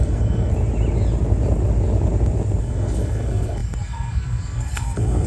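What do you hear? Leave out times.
Outdoor ambience: a steady low rumble.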